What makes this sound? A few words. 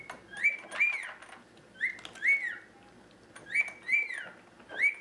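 cockatiel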